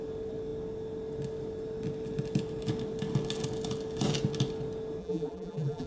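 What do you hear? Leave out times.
Miniature knife slicing through the crisp fried breadcrumb crust of a tiny tonkatsu pork cutlet on a wooden board.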